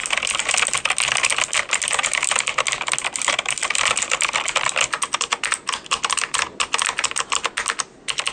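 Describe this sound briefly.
Typing on a Pictek full-size mechanical keyboard with clicky, tactile Content blue switches: a dense run of sharp key clicks in quick bursts, broken by several brief pauses.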